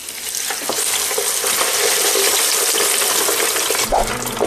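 Crinkle-cut fries sizzling in hot oil in an electric deep fryer, the steady hiss building about half a second in as the basket goes down into the oil. Near the end a clunk as the fryer lid is shut, then a smaller click.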